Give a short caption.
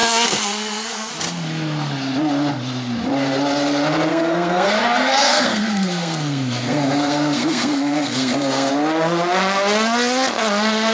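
Osella PA9/90 sports-prototype race car engine at high revs, its pitch climbing and dropping again and again as the driver accelerates and brakes through the slalom chicanes, with tyres squealing.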